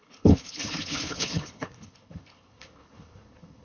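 A single knock about half a second in, then about a second of faint splashing water, as of water being poured into a mug for the dish, followed by a few light clicks.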